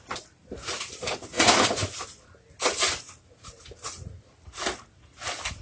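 Paper wrappers and plastic bags rustling and crinkling in several short bursts, about one a second, as a cat roots through them and pulls out a wrapper.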